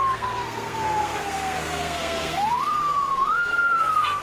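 An emergency vehicle siren wailing: a single tone that jumps up quickly and then slides slowly down, starting over about every two to three seconds, above the hum of heavy traffic. A short buzzy tone cuts in near the end.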